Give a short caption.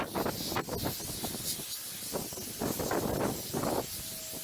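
Sandblasting gun spraying abrasive onto the steel of a 1966 Mustang part: a steady hiss of air and grit with irregular short bursts.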